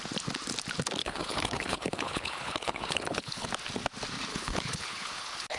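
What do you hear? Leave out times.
Rain hitting the bag wrapped around the camera.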